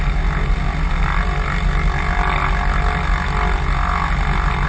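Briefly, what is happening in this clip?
Cessna 182's six-cylinder piston engine and propeller running steadily at low power as the plane taxis over grass.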